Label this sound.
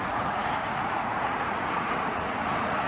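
road traffic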